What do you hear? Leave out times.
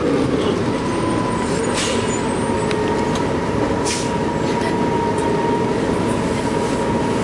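New Flyer C40LF city bus with a Detroit Diesel Series 50G natural-gas engine and Allison B400R transmission, heard from inside while under way: a steady engine and drivetrain drone with a steady whine on top.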